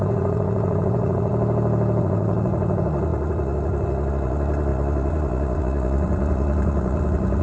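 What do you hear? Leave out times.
A car's 140-horsepower engine being cold-started.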